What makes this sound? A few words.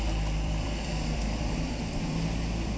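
rumble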